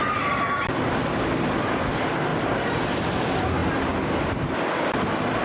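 Tennessee Tornado steel roller coaster train running along its track, a steady loud rumble, with riders' screams near the start.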